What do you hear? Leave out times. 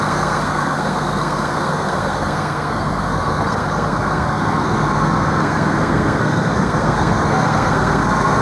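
Case IH 7120 Magnum tractor's turbocharged six-cylinder diesel idling steadily.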